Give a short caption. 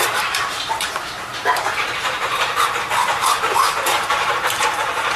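Close-up mouth sounds of a person eating a frozen pickle-juice popsicle.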